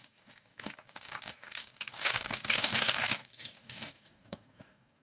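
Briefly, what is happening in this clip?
Clear plastic shrink-wrap being torn and peeled off a Poké Ball tin and crumpled in the hands.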